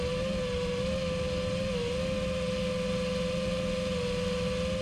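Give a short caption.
FPV quadcopter's four Emax ECO 2207 1900kv brushless motors spinning HQ V1S propellers: a steady propeller whine over a lower hum, held near one pitch with small dips and rises as the throttle is eased.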